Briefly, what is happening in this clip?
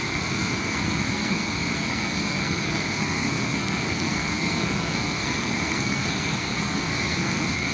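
Steady industrial machinery noise: a constant rushing hiss with a high whine on top, unchanging in level.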